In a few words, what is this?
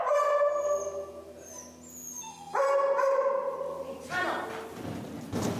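dog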